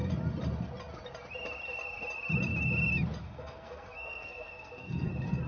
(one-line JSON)
{"title": "Französische Straße, Berlin, Deutschland - sounds of demonstration", "date": "2019-01-19 14:05:00", "description": "Berlin, Französische Straße, sounds of a demonstration against industrial agriculture, and for an ecological agricultural change\n(Sony PCM D50)", "latitude": "52.52", "longitude": "13.40", "altitude": "36", "timezone": "Europe/Berlin"}